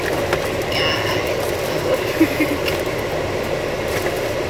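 Steady road and engine noise inside a car's cabin, with a brief click about halfway through.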